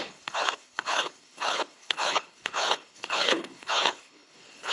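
A knife cutting rolled noodle dough into strips on a flour-dusted metal tray: a regular series of short rasping strokes, about one and a half a second, with a brief pause near the end.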